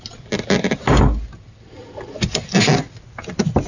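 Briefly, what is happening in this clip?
Scattered small clicks, knocks and rubbing as a gloved hand handles clear plastic hoses on a snowmobile carburetor.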